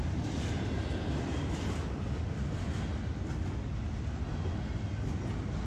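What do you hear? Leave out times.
Freight train cars rolling past at close range: a loud, steady rumble of steel wheels on rail, with a few sharp clicks over the rail joints.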